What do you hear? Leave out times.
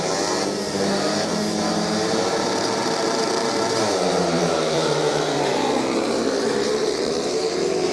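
Several 250 cc speedway motorcycles racing on a dirt oval, their engines running loud and hard, with the pitch falling and rising again as they slow into the turns and accelerate out.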